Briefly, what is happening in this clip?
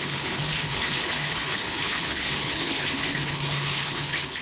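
Battered chicken pieces deep-frying in hot oil: a steady sizzle.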